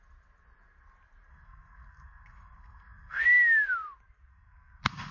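A person's whistle, a single loud note that rises and then falls, followed about a second later by one shotgun shot with a short echo, fired at a mistle thrush.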